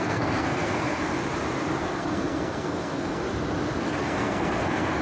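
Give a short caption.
Small waves washing up onto a sandy beach: a steady rushing wash that swells and eases gently.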